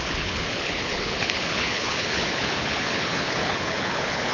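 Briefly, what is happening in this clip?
Steady rushing noise of a river in flood, mixed with falling rain.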